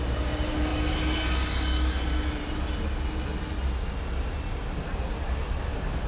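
Road traffic passing close by: a double-decker bus and cars go past over a steady low rumble, with an engine tone and whine during the first three seconds as the bus draws alongside.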